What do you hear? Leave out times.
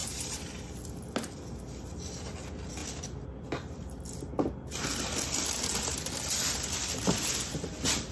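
Paper and plastic packaging rustling and crinkling as a handbag in a cloth dust bag is lifted out of a paper shopping bag and unwrapped. Irregular crackles run throughout.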